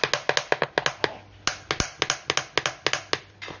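A plastic curry powder shaker being shaken over a saucepan: a fast, uneven run of sharp clicks and taps, about six to eight a second, pausing briefly twice.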